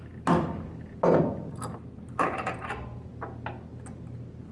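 A few light metallic clinks and knocks from a spanner wrench and the lock nut and lock washer coming off an internal gear pump's shaft. The two loudest come about half a second and a little over a second in, with smaller clicks after.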